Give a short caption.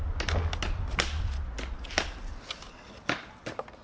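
Handheld electric circular saw cutting through wooden pallet deck boards.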